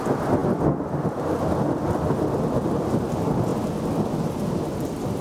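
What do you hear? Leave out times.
Thunder rolling in a thunderstorm, with rain falling underneath.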